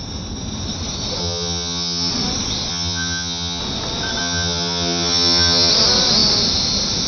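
Mould King 33043 Super F micro quadcopter's motors and propellers whining in flight, the pitch wavering as the throttle changes. It grows louder as the drone comes closer and is loudest about five to six seconds in.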